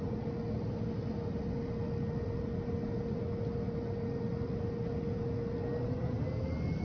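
Single-engine propeller plane's engine and propeller heard from inside the cabin: a loud, steady drone with a humming tone whose pitch starts rising about six seconds in as the engine speeds up, the start of the takeoff run.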